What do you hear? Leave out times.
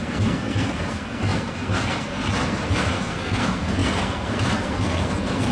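A train passing close by.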